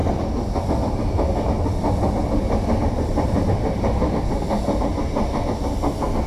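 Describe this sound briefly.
Nilgiri Mountain Railway coach running along the metre-gauge track: a steady loud rumble with irregular clicks and clacks of the wheels over the rails.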